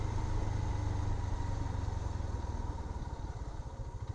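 Motorcycle engine running at low speed, easing down over the last second or two as the bike slows.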